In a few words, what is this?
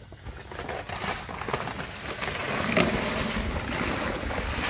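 pouring concrete mix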